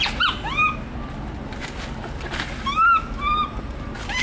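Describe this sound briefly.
Monkey calls.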